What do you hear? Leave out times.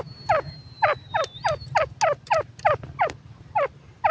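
Grey francolin calling.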